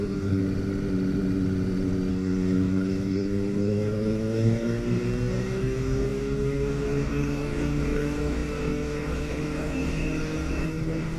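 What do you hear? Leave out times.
Royal Enfield Super Meteor 650's parallel-twin engine running under way, its note rising and falling gently with the throttle.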